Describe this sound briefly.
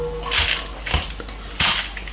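Aluminium foil lining a baking tray crinkling and rustling in short, irregular bursts as raw marinated chicken pieces are laid onto it, with a few sharp clicks.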